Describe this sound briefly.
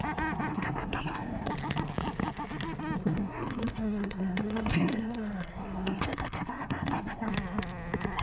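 Giant honey bees (Apis dorsata) buzzing in a swarm close around the microphone, many wavering pitches at once: the colony disturbed as its comb is harvested. Frequent sharp clicks and knocks of handling run through it.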